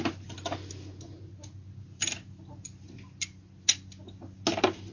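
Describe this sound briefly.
Scattered sharp metallic clicks and taps, unevenly spaced, from hand tools working on bolts of a Jeep Liberty 3.7 L V6 engine during teardown, over a low steady hum.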